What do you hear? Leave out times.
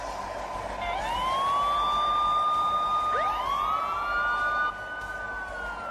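Police sirens wailing, at least two at once, their pitches sweeping slowly up and down and overlapping, over a low rumble.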